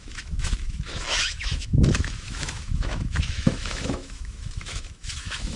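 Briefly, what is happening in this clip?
Plastic snow shovels scraping heavy, wet snow off a concrete slab and tipping it into a plastic jet sled: irregular scrapes and dull thuds of snow landing, with footsteps.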